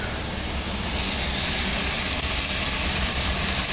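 Sofrito of onion, carrot, leek, garlic and tomato sizzling in a pan over a gas burner, the sizzle growing brighter about a second in. Under it runs the steady low rumble of a kitchen extractor hood.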